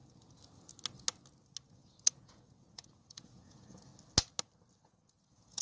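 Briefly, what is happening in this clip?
Wood fire crackling in a sheet-steel tent stove, with irregular sharp pops and ticks.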